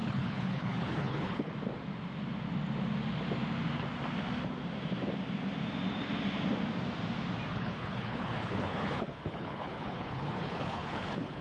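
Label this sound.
city ambience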